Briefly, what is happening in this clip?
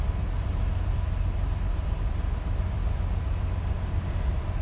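Steady low rumble of an idling engine, with faint steady humming tones over it and a few light clicks.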